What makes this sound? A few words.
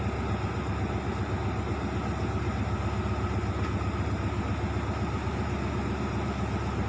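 train horn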